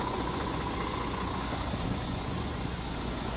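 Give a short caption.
Scania R490 truck's 13-litre inline six-cylinder diesel idling steadily.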